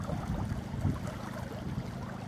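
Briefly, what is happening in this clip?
Small waves lapping and splashing irregularly over a rock at the water's edge, with wind and a steady low hum underneath.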